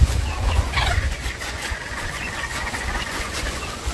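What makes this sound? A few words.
chicken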